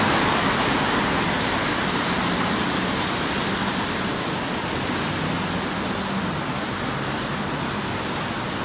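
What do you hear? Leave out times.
Road traffic on a wet street.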